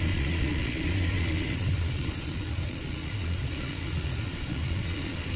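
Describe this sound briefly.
Motor-driven grinding wheel running with a steady hum.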